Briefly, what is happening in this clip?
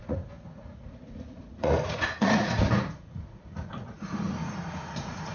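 A cooking pot clanking loudly in a kitchen sink as boiled pasta is drained.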